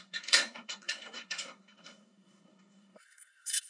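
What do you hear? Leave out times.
Metal clinks and rattles from hand tools and bolts being handled while a motorcycle's front end is worked on. They come in bursts, the longest jangling run a little over half-way through, over a faint steady hum.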